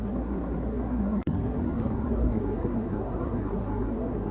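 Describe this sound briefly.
Steady driving noise of a BMW 520d F10: the low drone of its four-cylinder diesel under tyre and road rumble.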